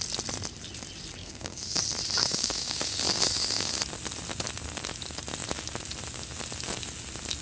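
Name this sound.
sizzling meat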